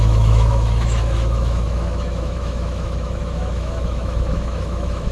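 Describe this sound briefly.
JCB 3DX backhoe loader's diesel engine working its digger arm, the engine note rising and falling with the hydraulic load.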